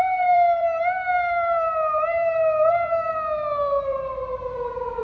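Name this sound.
police siren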